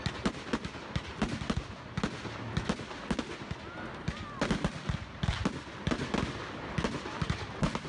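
Aerial fireworks bursting in a rapid, irregular string of sharp bangs, several a second, over continuous crackling.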